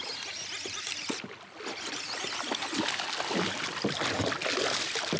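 A small hooked bass thrashing and splashing at the surface as it is pulled toward a kayak: a busy run of short water splashes that grows more frequent about one and a half seconds in.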